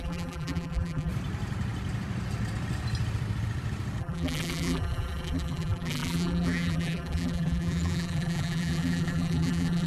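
An engine running at a steady low pitch, its note stepping up slightly about seven seconds in, with two brief rushing noise bursts near the middle.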